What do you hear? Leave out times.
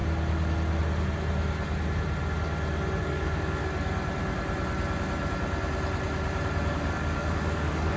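Elliott L55R sign truck's engine running at a steady idle, driving the boom hydraulics as the aerial boom and basket are lowered, with a steady high whine over the low engine drone.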